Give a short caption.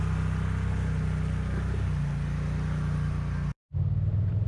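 An off-road vehicle's engine running steadily over the rush of river water, its pitch rising and falling a little.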